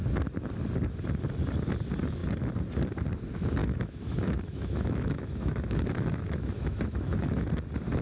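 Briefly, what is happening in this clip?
Wind rushing over the microphone of a motorcycle riding at speed, a steady loud rumble with engine and road noise underneath.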